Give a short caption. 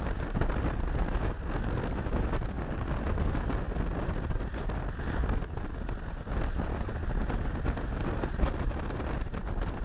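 Wind buffeting the microphone of a small camera taped to the bonnet of a moving VW Beetle: a steady, rumbling rush that flutters in loudness.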